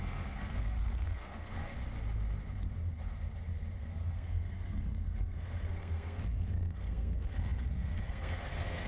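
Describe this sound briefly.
BMW E46 M3's S54 straight-six heard from inside the cabin while lapping a race track.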